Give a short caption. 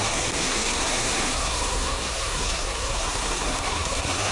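KTM 890 Adventure's parallel-twin engine running steadily at low revs as the bike rides slowly up a loose, rocky gravel track, mixed with wind and tyre noise on the stones.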